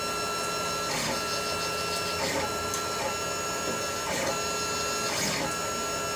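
Lulzbot TAZ 5 3D printer running, its stepper motors whining in steady tones as the print head moves. The tones stop and change every second or so, with faint ticks between moves.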